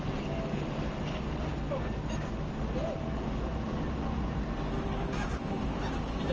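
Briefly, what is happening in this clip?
Intercity bus cruising at highway speed, heard from inside the cabin: a steady low engine drone mixed with continuous road and tyre noise.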